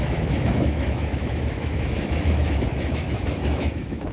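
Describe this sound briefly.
Train running over a steel truss railway bridge, heard from a coach window: a loud, steady rumble and clatter of wheels on rails.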